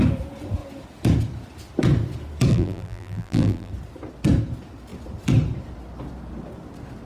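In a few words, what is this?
basketball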